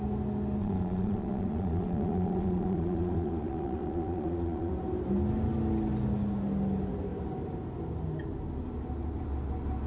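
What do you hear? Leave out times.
Cummins ISC diesel engine of a 2001 New Flyer D30LF city bus, with its Allison automatic transmission, heard from inside the bus.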